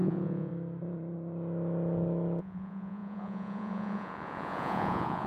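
Cars driving past one after another under power. First an Audi coupé passes close by, its engine note dropping as it goes past. The sound breaks off abruptly about two and a half seconds in, then a second car's engine approaches and rises in pitch as it accelerates near the end.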